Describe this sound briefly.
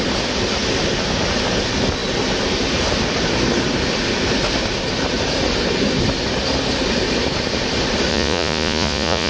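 Indian express train running at speed, heard from on board: a loud, steady noise of wheels on rails and the coach moving.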